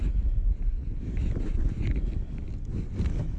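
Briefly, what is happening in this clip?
Wind buffeting the microphone in a steady low rumble, with scattered clicks and knocks of gear being handled on an ice-fishing sled.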